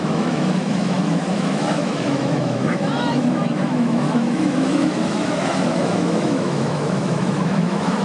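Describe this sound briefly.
Engines of a pack of dirt-track midget race cars running together as the field circles the track: a loud, steady, continuous engine sound with no sudden breaks.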